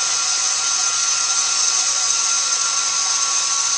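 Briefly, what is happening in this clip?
KitchenAid stand mixer motor running steadily, driving the stainless steel pasta roller attachment as a sheet of dough feeds through the rollers: an even electric whine.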